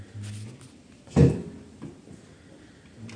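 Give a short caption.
Kitchen utensils knocking.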